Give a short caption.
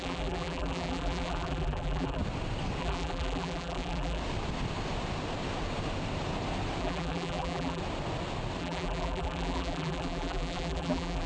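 Hurricane-force wind blowing steadily through trees, with heavy wind buffeting on the microphone.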